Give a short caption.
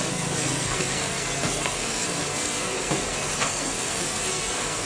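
Cut crab pieces being tossed in tapioca flour by a gloved hand in a stainless steel bowl: scattered light clicks of shell against the metal over a steady background hiss.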